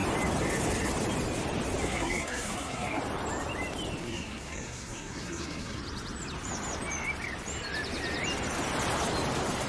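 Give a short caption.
Outdoor ambience.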